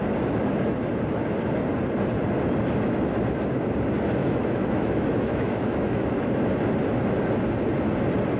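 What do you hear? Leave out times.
Norfolk Southern intermodal freight train's cars rolling across a steel truss railroad bridge: a steady, loud noise of wheels on rails.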